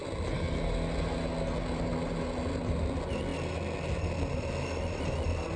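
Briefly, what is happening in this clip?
Traxxas Summit RC truck driving, its electric motor and gears whining and rising and falling in pitch with the throttle, heard over a steady low drivetrain hum.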